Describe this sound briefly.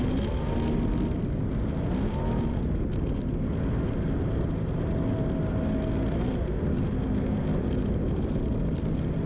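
Sprint jet boat engine running hard under way, its note rising and falling several times with the throttle over a steady rush of noise.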